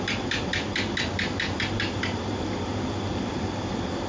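A quick run of about a dozen sharp, high clicks, about five a second, stopping after about two seconds, over faint steady background hiss.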